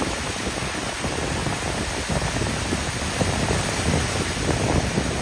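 Ocean surf breaking and washing on the beach, with wind buffeting the microphone in an uneven low rumble.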